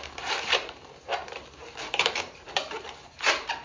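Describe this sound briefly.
Inflated latex twisting balloon being bent and squeezed by hand into a heart shape.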